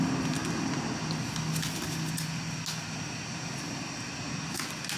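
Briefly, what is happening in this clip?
Origami paper crinkling and crackling under the fingers as a flap is folded and creased, with a few sharp crackles.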